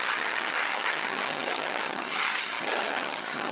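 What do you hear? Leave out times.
Firecrackers and small fireworks going off in quick succession, a dense, near-continuous crackle of overlapping bangs with a few short lulls, and rockets bursting overhead.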